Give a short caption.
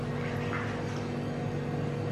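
Indoor jacuzzi's pump motor running, a steady low hum.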